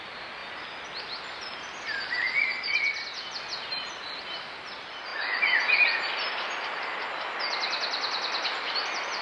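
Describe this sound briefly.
Dawn chorus of many songbirds.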